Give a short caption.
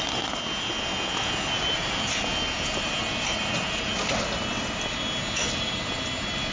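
Bombardier TVR rubber-tyred tram standing at a stop with a steady electrical whine and low hum.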